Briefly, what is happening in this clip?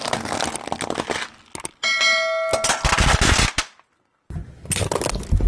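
Plastic cups and filled objects cracking and crunching as a car tyre rolls over and crushes them, in several separate bursts cut together.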